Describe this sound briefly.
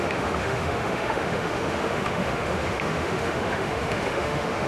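Steady sound of running water, like a flowing stream, unchanging throughout, with a few faint sharper drips or ticks.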